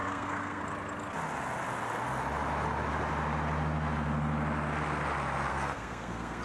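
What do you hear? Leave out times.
Cars driving off one after another, in short clips cut together.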